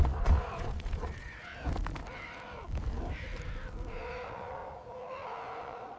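Harsh, raspy squawking of a rooster, drawn out over several seconds, after a few low thumps in the first half-second.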